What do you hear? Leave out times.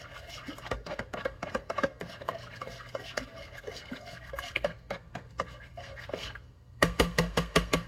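A spoon stirring broth in a cooking pot, with irregular scrapes and clinks against the pot.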